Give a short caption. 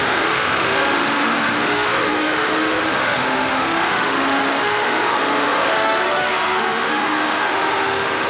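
Suzuki DR-Z400SM single-cylinder four-stroke on a chassis dyno through an Akrapovic slip-on exhaust: running at steady revs.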